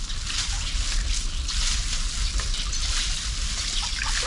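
River water sloshing and splashing as a submerged turtle trap is hauled in on its line, with small irregular splashes and drips over a steady low rumble.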